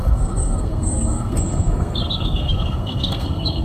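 Small birds calling: three thin, high chirps in the first half, then a quick run of lower chattering notes from about halfway to near the end, over a steady low outdoor background rumble.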